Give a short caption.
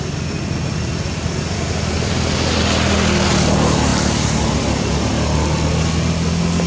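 Road traffic running.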